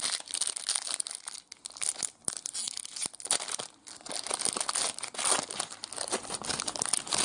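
Foil trading-card pack being torn open and its wrapper crinkled by hand: a dense, irregular crinkling full of small sharp crackles.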